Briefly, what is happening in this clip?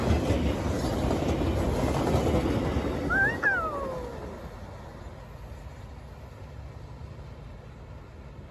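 Freight train's covered hopper cars rolling past close by, a dense rumble and clatter of wheels on rail with a few brief high squeals.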